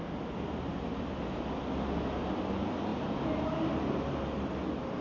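Steady city street traffic noise with a low rumble of passing vehicles.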